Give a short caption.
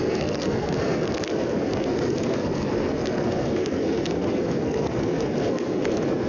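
Triumph Sprint ST 1050 motorcycle riding at road speed: a steady rumble of wind buffeting the microphone, mixed with engine and tyre noise on wet tarmac.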